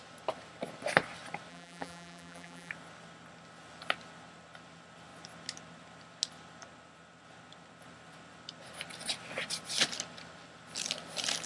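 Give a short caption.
Handling noise from putting on and lacing Air Jordan 11 Low sneakers: scattered soft rustles and clicks of laces being pulled and the shoes being worked onto the feet.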